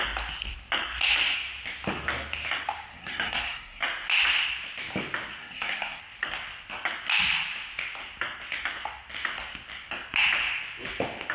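Table tennis rally: a plastic ball clicking off bats and table in quick succession. A louder, sharper hit comes about every three seconds as the forehand, fitted with short-pimpled rubber, drives push balls flat.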